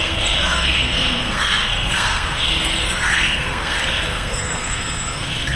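Birds chirping and calling outdoors: short calls repeating irregularly about every half second, over a low background rumble.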